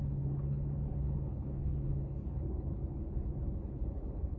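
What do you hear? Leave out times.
Engine of the car running, heard from inside its cabin as a steady low rumble with a low hum.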